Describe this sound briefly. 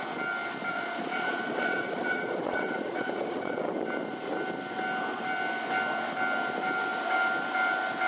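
Keisei 3700 series electric train standing at the platform, with a steady high-pitched tone over a rumbling hum.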